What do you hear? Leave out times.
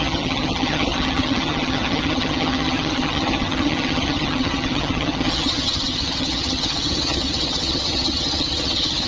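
Engine-driven circular table saw running steadily while ripping coconut trunk into boards.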